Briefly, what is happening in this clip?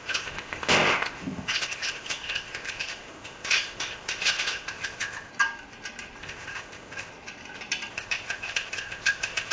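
Small metal and plastic reflector frame parts being handled by hand, making many light, irregular clicks and rattles.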